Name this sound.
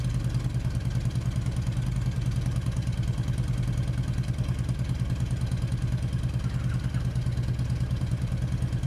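motorcycle engine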